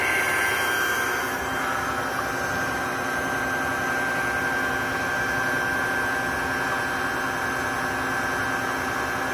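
A steady machine hum with hiss, holding one level with a few held tones and no change.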